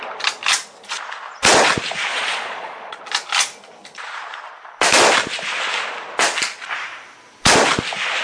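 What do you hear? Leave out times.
Mosin-Nagant bolt-action rifle firing 7.62×54R soft-point rounds.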